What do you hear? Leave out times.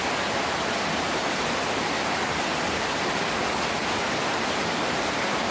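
Heavy tropical downpour pounding onto standing floodwater, a steady dense hiss.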